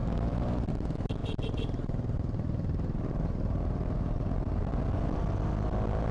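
KTM Duke 250's single-cylinder engine running hard under acceleration, its note rising near the start and again near the end as the revs climb, over heavy wind rush on the microphone.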